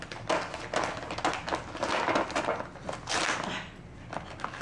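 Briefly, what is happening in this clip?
Wrapping paper crinkling and rustling in quick, irregular scrunches as a dog paws and bites at a wrapped present.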